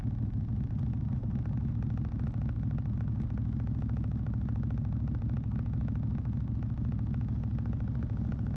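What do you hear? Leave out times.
CFMoto ATV's V-twin engine idling steadily close to the microphone.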